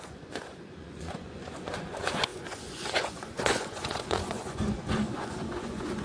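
Handling noise from a phone held close to the microphone: irregular clicks, taps and rustles as it is gripped and moved, growing more frequent from about one and a half seconds in, with the sharpest knock near the middle.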